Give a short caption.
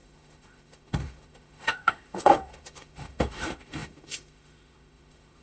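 Knocks, clunks and scrapes of a car battery being set down into a plastic battery tray on a steel workbench.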